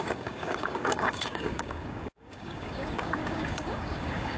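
Footsteps and handling noise, small clicks and knocks, as a handheld camera is carried over riverbank rocks. The sound cuts out abruptly about two seconds in and comes back as a steady outdoor hiss with an occasional click.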